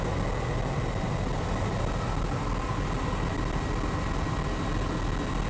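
Helicopter engine and rotor noise heard from inside the cabin in flight: a loud, steady drone with a faint, constant high whine.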